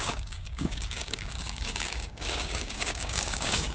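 Clear plastic bag crinkling and rustling as a compact night-vision device is pulled out of it and unwrapped, a dense run of small crackles.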